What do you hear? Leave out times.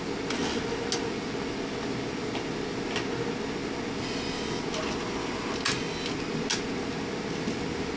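Epson PP-100II disc publisher at work: its fan runs with a steady hum while sharp mechanical clicks and clacks come at irregular intervals as its disc transfer arm moves discs between the bins.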